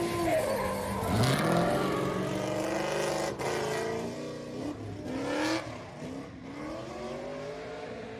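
Drift cars' engines revving hard, rising and falling in pitch as the cars slide with their rear tyres spinning. The sound grows fainter over the last few seconds.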